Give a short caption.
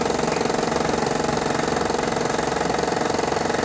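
Mamod SP1 toy steam engine running steadily on live steam with a fast, even exhaust beat, driving a Wilesco toy workshop's drill press and grinding wheels through spring belts with ease.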